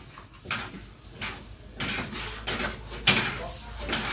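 Kitchen knife chopping a red pepper on a plastic cutting board: a handful of sharp, uneven knocks of the blade against the board.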